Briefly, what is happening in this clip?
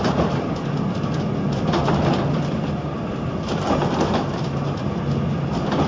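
GWR steam railmotor No.93 running, with a rumbling, clattering railway noise.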